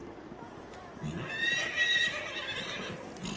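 A horse whinnying: one loud, high call lasting almost two seconds, starting about a second in.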